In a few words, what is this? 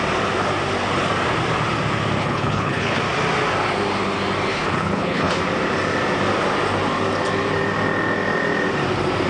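road traffic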